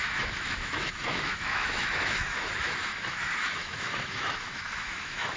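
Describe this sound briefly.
Skis sliding and scraping steadily over packed snow during a downhill run, with wind rumbling on the microphone.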